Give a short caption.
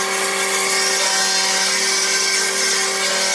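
Bandsaw running with a steady hum while its blade cuts a curve through a thick wooden slab, the hiss of the cut swelling and fading as the wood is fed and turned.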